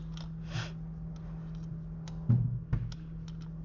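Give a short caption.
Small clicks and ticks of a screw and Allen key being worked as the B.A.D. lever's small screw is threaded into the AR-15.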